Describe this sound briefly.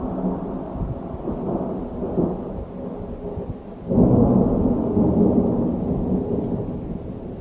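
Thunder.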